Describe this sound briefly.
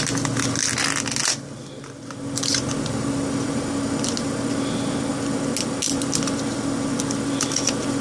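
Cardboard-and-plastic blister pack of a microSD card being torn open and handled.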